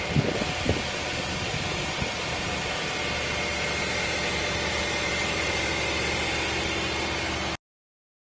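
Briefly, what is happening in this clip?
1999 Chevy van's engine idling steadily, heard over the open engine bay, with a thin steady whine above the running noise.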